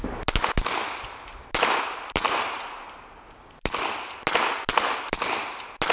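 Colt Python revolver and the other competitors' handguns firing a fast, uneven string of about nine sharp shots, each ringing out in an echo across the range.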